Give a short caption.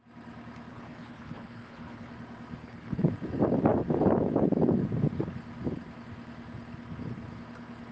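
JCB skid steer's diesel engine idling steadily, with several louder surges.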